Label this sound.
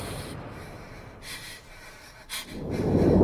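sound design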